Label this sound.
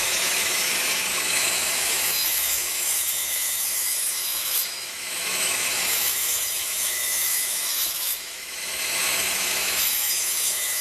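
mitre saw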